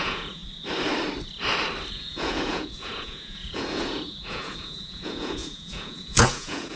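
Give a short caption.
Compound bow being shot.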